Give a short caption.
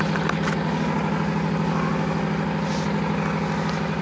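Steady low mechanical hum, like an engine running, with a few light clicks and taps now and then.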